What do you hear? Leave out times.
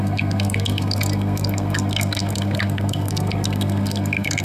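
Aquarium air bubbler sending up a continuous stream of bubbles that pop and plink at the water surface, over the steady low hum of a vibrating fish tank filter.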